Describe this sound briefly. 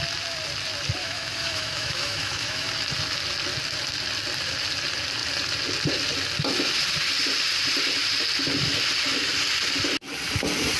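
Ground chili and spice paste with lime and bay leaves sizzling as it fries in oil in a wok, stirred and scraped with a metal spoon.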